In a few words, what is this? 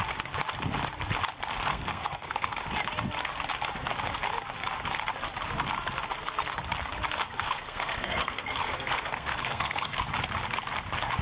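horse hooves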